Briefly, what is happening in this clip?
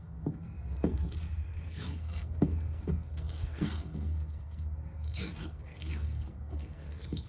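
Adhesive tape being pulled off its roll and wound around a chainsaw's handlebar grip: sticky peeling and rubbing with scattered sharp crackles.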